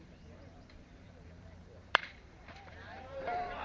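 A baseball bat striking a pitched ball: one sharp crack about two seconds in, followed by spectators' voices rising.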